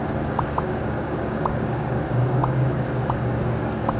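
Dodge Charger's engine idling steadily, a low hum, with a few short faint high blips over it.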